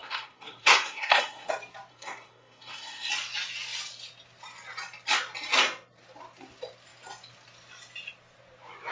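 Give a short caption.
Foil trading-card pack wrappers crinkling and rustling in irregular bursts with sharp crackles as the packs are handled and opened.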